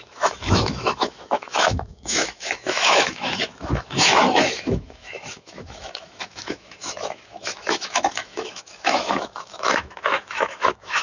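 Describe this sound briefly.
A fabric plate-carrier vest being handled: irregular rubbing and rasping scrapes as a steel plate is worked into its pocket and the hook-and-loop straps are pressed and pulled.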